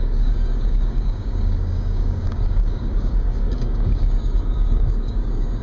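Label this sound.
car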